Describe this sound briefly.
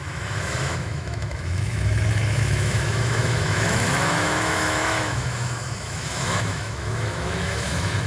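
Several demolition derby stock cars' engines revving hard and rising and falling in pitch, overlapping all the way through, as the cars accelerate and ram each other, with a few brief crunches of collisions.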